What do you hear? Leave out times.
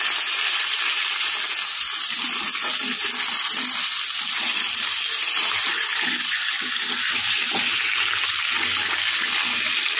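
Pieces of catla fish frying in hot oil in a frying pan: a steady, loud sizzle with scattered crackles and spatters.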